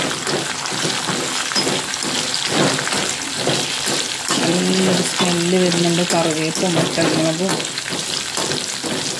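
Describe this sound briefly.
Cashew nuts frying in hot oil with dried red chillies and curry leaves in a stainless steel kadai.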